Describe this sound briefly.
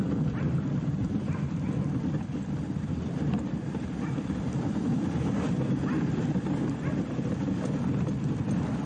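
Dog sled gliding over packed snow: a loud, steady rumble and scrape of the runners, with wind buffeting the microphone.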